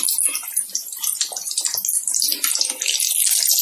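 Soya-granule-coated vegetable cutlets deep-frying in hot oil in an aluminium kadhai: a busy, irregular sizzle and crackle of bubbling oil.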